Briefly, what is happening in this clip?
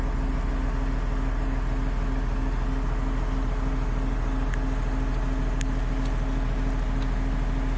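Heavy diesel engine of the stranded lowboy rig's heavy equipment running steadily at a constant speed, a low even drone with no revving.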